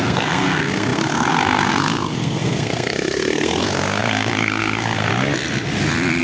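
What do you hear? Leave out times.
Motocross dirt bikes racing past, their engines revving, rising and falling in pitch several times as they accelerate and pass, over a steady engine drone from the bikes further off.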